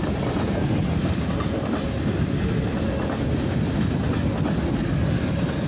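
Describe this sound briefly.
Freight cars of a mixed freight train, boxcars and tank cars, rolling by at steady speed: steel wheels clattering over the rails in a continuous clickety-clack, with a faint steady wheel squeal under it.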